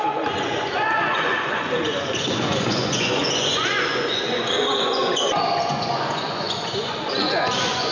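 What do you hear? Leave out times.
Basketball game in a gymnasium: the ball bouncing on the court amid many echoing crowd voices and shouts.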